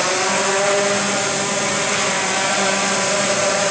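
Walkera QR Y100 mini hexacopter's six small electric motors and propellers buzzing steadily as it hovers, the pitch shifting a little as the throttle is adjusted.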